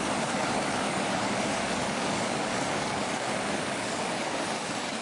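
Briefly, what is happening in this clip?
Gleaner S97 combine and the tractor beside it running while harvesting corn and unloading through the combine's auger into a grain cart, a steady mechanical noise.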